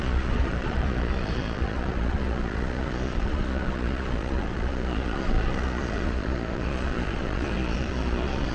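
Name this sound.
monorail train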